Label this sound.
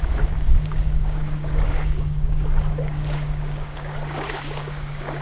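motor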